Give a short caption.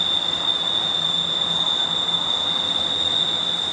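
Train cars rolling past.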